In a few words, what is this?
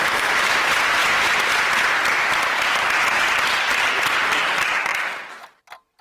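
applause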